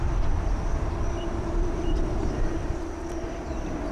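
Outdoor ambience in the bush: a steady high insect drone with a low rumble of wind on the microphone and a faint steady hum underneath.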